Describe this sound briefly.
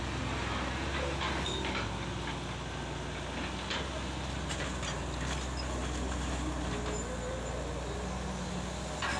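Hydraulic excavator's diesel engine running steadily under load as it digs, with repeated clanks and knocks from the bucket striking mud and stones.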